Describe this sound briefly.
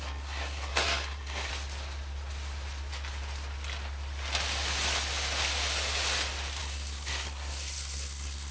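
Hay rustling as it is handled and spread in a chicken coop, coming and going in stretches, over a steady low hum.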